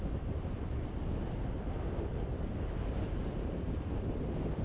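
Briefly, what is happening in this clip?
Steady rush of wind on the microphone mixed with the road noise of a car driving.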